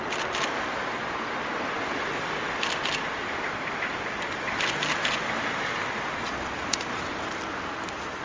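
Coloured smoke grenades burning with a steady hiss. A few short sharp clicks fall over it, the loudest about seven seconds in.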